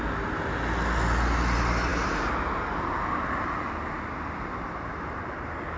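Steady street traffic noise, with a vehicle's low rumble passing by about a second in.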